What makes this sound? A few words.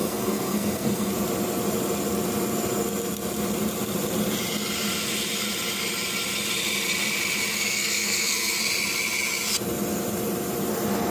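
bandsaw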